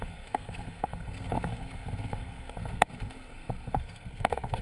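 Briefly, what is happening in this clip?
Adventure motorcycle engine running as it climbs a rough dirt trail. Frequent sharp knocks and rattles come from the bike jolting over rocks and ruts.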